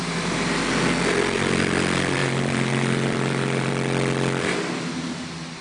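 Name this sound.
subwoofer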